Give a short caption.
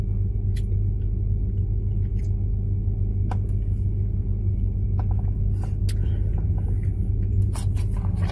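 Steady low hum of a car idling, heard from inside the cabin, with scattered small clicks and smacks of someone eating from a spoon and cup.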